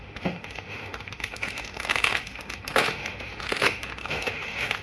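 Plastic Labubu blind-box bag crinkling and crackling in the hands as it is opened, in irregular bursts that are strongest near the end.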